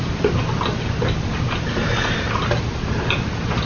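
Eating sounds: irregular light clicks of a fork against metal serving trays, a few a second, over a steady low hum.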